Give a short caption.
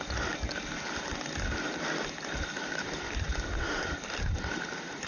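Spinning reel being wound slowly while playing a hooked crucian carp: a faint, steady mechanical whirr with small clicks from the reel's gears.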